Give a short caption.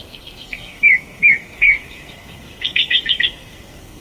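Several birds calling in turn: short whistled chirps, quick up-and-down notes and rapid runs of clicking notes, separated by short quiet pauses.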